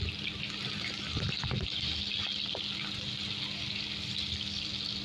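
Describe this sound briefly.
Sliced onions frying in hot oil in a pan: a faint, steady sizzle of bubbling oil.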